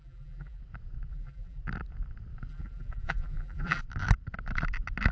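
Boots wading through deep powder snow, crunching and swishing, louder and more frequent from about three and a half seconds in, over a steady low rumble of wind on the microphone.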